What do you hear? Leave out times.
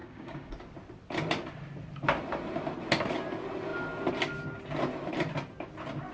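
Canon PIXMA TS9155 inkjet printer initialising after power-on.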